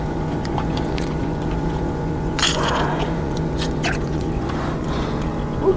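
Close handling noises as a lure is worked out of a small striped bass's mouth with pliers: a few sharp clicks of metal over a steady low hum. Near the end a person makes a short voiced sound that rises and falls in pitch.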